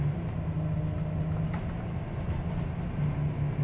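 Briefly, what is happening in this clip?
Scania L94UB bus's diesel engine heard from on board, running under load as the bus drives.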